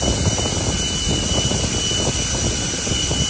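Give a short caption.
Steady turbine-type roar with a thin, high, steady whine over it.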